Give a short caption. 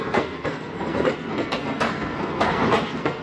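A diesel locomotive passes close by hauling a passenger train.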